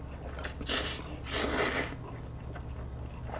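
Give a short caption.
Spicy Buldak fried noodles slurped from a bowl with chopsticks.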